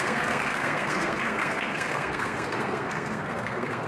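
Audience applauding after a point, the clapping dying away gradually.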